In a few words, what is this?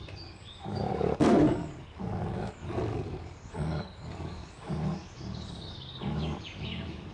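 tiger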